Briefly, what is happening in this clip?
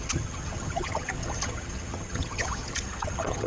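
A plastic sit-on-top kayak being paddled on calm water: paddle blades dipping and dripping, with many small irregular ticks and knocks of water and paddle against the hull over a steady low rumble.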